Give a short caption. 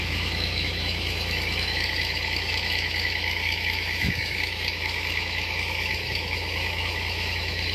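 Engine-driven crop sprayer running steadily to pump pesticide spray through a hose to the lance, with a constant low hum and a steady high hiss.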